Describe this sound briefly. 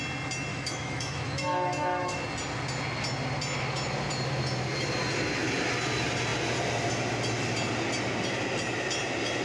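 Metra commuter train passing a grade crossing.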